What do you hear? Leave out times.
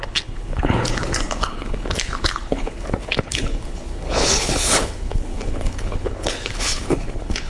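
Close-miked mouth sounds of eating a soft, creamy layered crepe cake: wet chewing and lip smacks with many small clicks, and a few louder bursts along the way.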